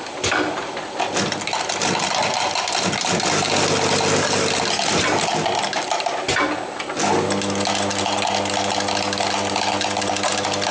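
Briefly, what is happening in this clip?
King TB4 tablet counter running: a steady machine hum under a continuous rattle of tablets clattering along the feed tracks and dropping into plastic bottles.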